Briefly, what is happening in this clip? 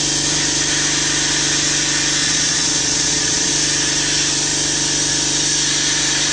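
Plasma torch on a Langmuir Systems Crossfire CNC table cutting steel plate.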